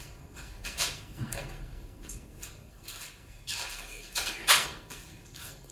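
Scattered light clicks and knocks of workshop handling, with one sharper knock about four and a half seconds in.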